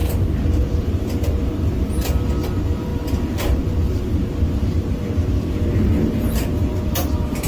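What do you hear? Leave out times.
Steady low rumble of a ship-to-shore container crane's machinery, heard from the operator's cab as the spreader lifts a 40 ft container off a truck chassis.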